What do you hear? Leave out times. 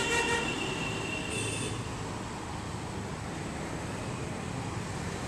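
Street traffic rumble.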